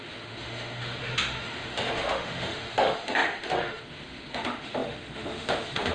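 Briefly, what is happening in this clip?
Chopped onion, tomato and bell pepper sautéing and sizzling in a small frying pan, with a metal spoon stirring and scraping against the pan in irregular knocks.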